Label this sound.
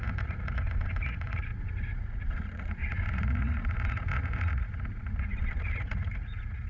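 ATV engine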